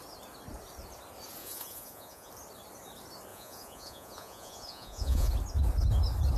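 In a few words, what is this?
wind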